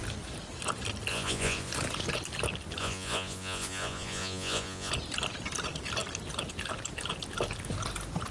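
Small dog lapping water from a can, a quick faint run of wet clicking laps that starts about half a second in and stops about a second before the end.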